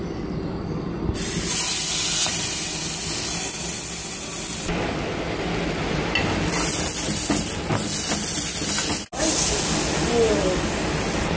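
Melted butter, then a slice of egg-soaked bread for French toast, sizzling in a frying pan: a steady hiss that grows louder about a second in.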